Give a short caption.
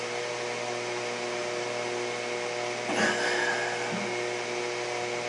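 A steady electrical hum made of several even tones, with a few brief faint noises.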